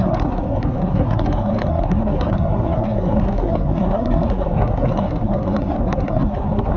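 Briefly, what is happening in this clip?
Steady rumble of bicycle tyres and wind buffeting on the camera microphone while riding, with many small clicks and rattles.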